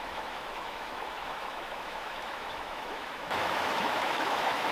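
River water rushing over shallow rapids, a steady rush that steps up louder about three and a half seconds in.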